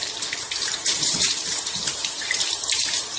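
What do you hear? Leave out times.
Water spraying from a hose wand onto a car's bodywork during a wash.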